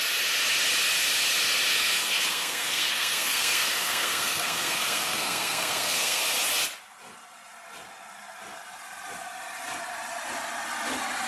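Steam blasting from the cylinder drain cocks of LNER A4 4-6-2 No. 60007 Sir Nigel Gresley, a loud steady hiss that cuts off suddenly about six and a half seconds in. A quieter sound with a regular beat then builds over the last few seconds as the three-cylinder locomotive gets under way.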